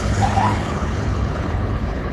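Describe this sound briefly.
City traffic rumbling.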